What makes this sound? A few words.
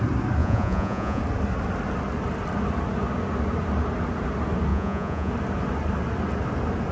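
ventilation fan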